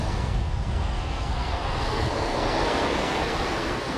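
Small ocean waves breaking and washing up the sand close by, a steady rushing surf, with wind rumbling on the microphone.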